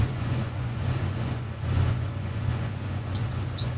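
A few faint computer mouse clicks near the end, over a low steady hum.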